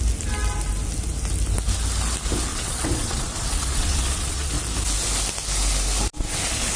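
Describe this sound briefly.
Spices and chopped onion frying in hot oil in a stainless steel kadai.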